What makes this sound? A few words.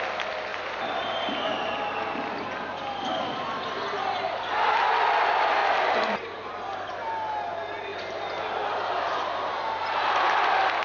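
crowd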